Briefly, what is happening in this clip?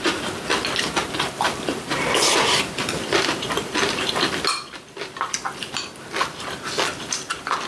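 Chopsticks clicking and scraping against ceramic bowls and plates, with chewing of braised kimchi and rice: close-up mukbang eating sounds, many small clicks throughout.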